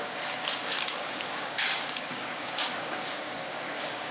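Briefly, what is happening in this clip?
Steady room noise of a small takeout shop with faint background voices and a faint steady hum.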